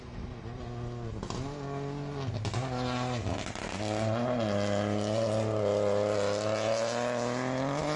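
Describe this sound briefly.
Rally car engine at full speed passing by, the revs climbing and dropping again and again.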